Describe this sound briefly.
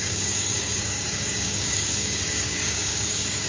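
Makita hedge trimmer running steadily as it cuts through leafy shrubs: a continuous motor and blade buzz with a thin high whine over it.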